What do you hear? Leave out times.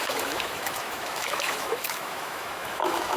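Black plastic gold pan being worked underwater in a shallow stream: water sloshing and swirling through the pan as gravel and clay are washed out, over the steady rush of the stream. There are a few sharp clicks and knocks of stones shifting in the pan.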